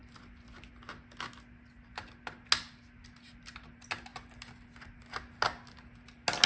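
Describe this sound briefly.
Scattered small clicks and taps from handling an Alienware m17 R4 laptop's internals with tweezers and fingers: cables, tape and ribbon-cable connectors on the motherboard.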